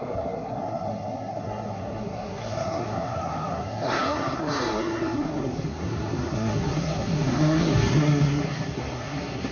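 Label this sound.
train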